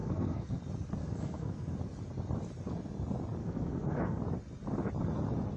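Wind buffeting an outdoor microphone: a loud, gusty low rumble that surges and drops every second or so.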